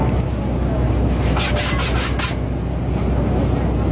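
Street spray-paint art being worked: a run of short hissing bursts about one and a half seconds in, over a steady low rumble.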